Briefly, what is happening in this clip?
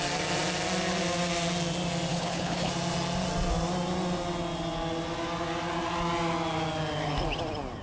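DJI Phantom 2 quadcopter's motors and propellers buzzing in flight, the pitch wavering and the sound growing louder as it comes down.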